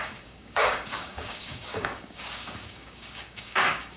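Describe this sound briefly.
Table tennis ball struck by paddles and bouncing on the table during play: about seven sharp, irregularly spaced clicks.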